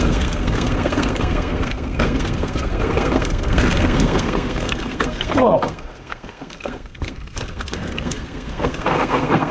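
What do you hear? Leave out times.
Mountain bike riding a dry dirt singletrack: a steady wash of tyre and trail noise with many rattles and knocks from the bike, and wind on the microphone. The rider's breathing and a groaned "God" come through late on.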